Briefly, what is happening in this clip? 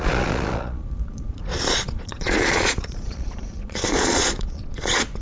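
Close-miked eating of spicy rice cakes and noodles: steady chewing and biting.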